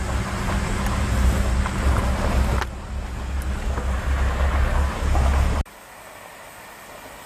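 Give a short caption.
Vehicle driving on an unpaved forest road, its engine running with a strong low rumble.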